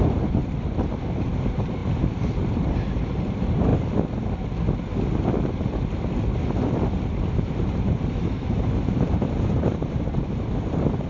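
Steady wind noise rumbling on a bicycle-mounted action camera's microphone, riding at about 35 km/h.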